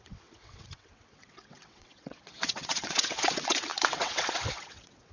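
A Saint Bernard standing in a water trough shakes the water off its head and coat. Droplets spray and patter onto the water and the concrete for about two seconds, starting about two and a half seconds in.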